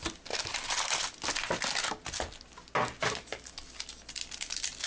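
Foil-wrapped trading-card packs crinkling and rustling as they are handled and lifted out of a cardboard hobby box, with a louder crackle about three seconds in.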